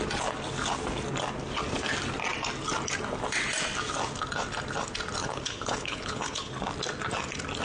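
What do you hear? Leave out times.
Close-miked mukbang eating sounds: biting into and chewing braised beef marrow bones, a dense irregular run of mouth clicks and smacks.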